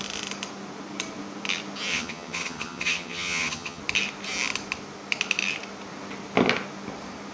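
A hot glue gun is squeezed onto quilled paper rings being pressed together, making a run of short creaks and crackles. About six and a half seconds in there is a single knock as the glue gun is set down on the table.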